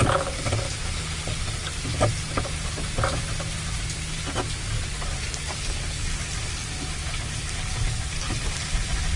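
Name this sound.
chisel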